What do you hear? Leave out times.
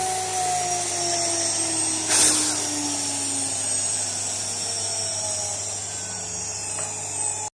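Chinese 4 kW water-cooled CNC spindle whining as it winds down.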